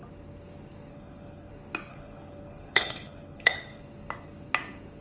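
Wooden spoon knocking against the rim of a ceramic bowl as shredded chicken is scraped out into a baking dish: about five short, sharp taps in the last few seconds, the loudest a quick double about three seconds in.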